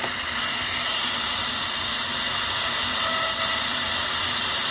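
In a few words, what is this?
radio static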